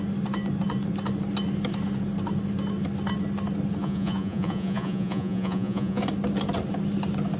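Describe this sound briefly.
Metal wire whisk beating muffin batter in a glass bowl: a continuous run of fast light ticks and scraping.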